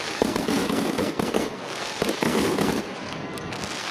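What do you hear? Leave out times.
Professional aerial fireworks: shells bursting in quick succession over a continuous crackle.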